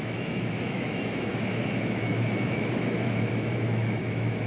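Aircraft engines running steadily: an even rumble with a thin high whine held on one pitch.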